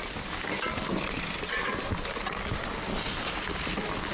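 Mountain bike rolling along a dirt trail: tyres crunching over dirt and leaves, with irregular clicks and rattles from the bike.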